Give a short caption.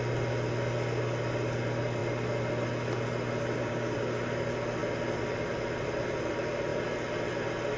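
Steady machine hum: a constant low drone under an even hiss.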